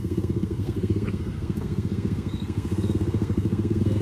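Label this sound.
engine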